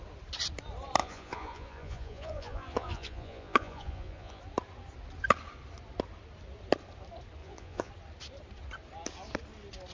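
Pickleball rally: paddles striking a hard plastic pickleball in a quick, irregular string of sharp pops, about one a second and sometimes two in quick succession.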